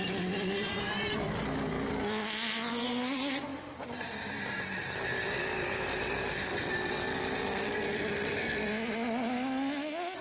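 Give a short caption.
Mazda 787B's four-rotor R26B rotary engine running hard as the race car laps.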